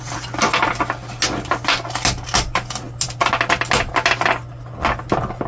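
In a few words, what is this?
printer parts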